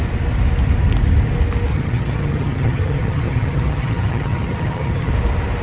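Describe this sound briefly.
Thunderstorm at night: a continuous low rumble of thunder with rain.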